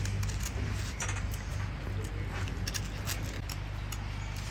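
Knife blade shaving bark and wood from a forked stick: a series of short, irregular scraping cuts, over a steady low hum.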